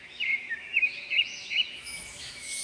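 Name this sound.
bird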